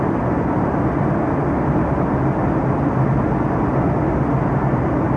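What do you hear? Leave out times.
Steady drone of an airliner in flight heard from inside the passenger cabin: even engine and airflow noise with a low hum underneath, unchanging throughout.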